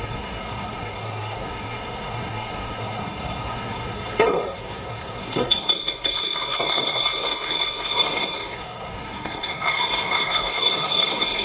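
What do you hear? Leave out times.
Metal lathe turning a bearing cup, with its cutting tool ringing against the spinning metal in a steady, high-pitched, many-toned squeal.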